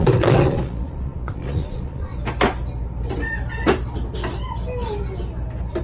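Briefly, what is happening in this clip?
Dishes and utensils clattering in a dish drying rack as a kitchen knife is pulled out.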